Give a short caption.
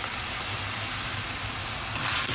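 Diced onions and green peppers sizzling in oil in a frying pan over high heat.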